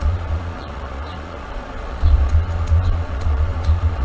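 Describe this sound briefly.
A few faint, scattered key clicks from a HyperX Alloy Core RGB membrane keyboard as its keys are pressed to cycle the lighting modes.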